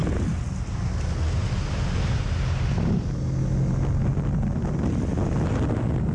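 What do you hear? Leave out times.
Kawasaki Ninja 650's 649 cc liquid-cooled parallel-twin engine running steadily under way as the bike gathers speed from about 95 to 118 km/h, heard from onboard with wind noise on the microphone.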